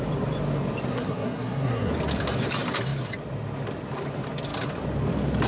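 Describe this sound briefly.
An off-road vehicle's engine running slowly on a rutted snowy track, heard inside the cab, with loose rattling and repeated knocks as it jolts over the ruts.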